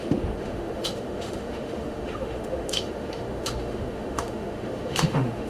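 A man chewing a mouthful of spaghetti with meat sauce: scattered wet mouth clicks at irregular intervals, over the steady noise of a room fan.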